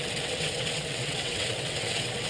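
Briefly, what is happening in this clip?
Water fountain jets spraying up and splashing down onto paving, a steady rushing hiss, picked up through a GoPro Hero 2's open, non-waterproof door.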